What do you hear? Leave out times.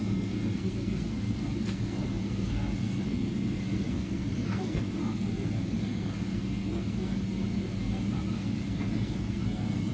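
Steady low hum inside the cabin of a Boeing 777-300ER taxiing, with a faint high steady whine above it.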